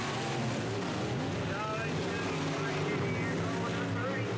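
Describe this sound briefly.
A pack of IMCA sport modified dirt-track race cars with V8 engines running laps, the engines repeatedly rising and falling in pitch as the drivers get on and off the throttle through the turns.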